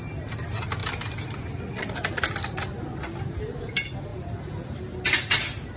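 Metal kebab skewers clinking against the steel edge of a charcoal grill as they are handled, in scattered sharp clicks with one sharp clink about four seconds in and a louder pair near the end, over a steady low hum.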